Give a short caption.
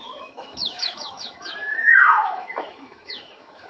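Birdsong from a masteran tutoring recording for songbirds.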